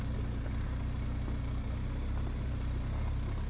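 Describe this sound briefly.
Quad bike engine running steadily, its low drone holding an even level and pitch with little revving.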